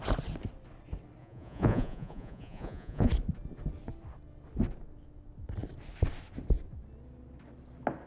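Several separate thuds and taps, a second or so apart, from a Yeti Panga dry duffel bag being handled: its webbing straps and buckles are moved and laid against the stiff waterproof bag.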